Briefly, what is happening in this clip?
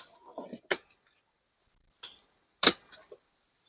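Long palm leaves rustling and crackling in short, separate bursts as they are handled and hung over the wooden poles of a shelter wall, with sharp clicks and silent gaps in between.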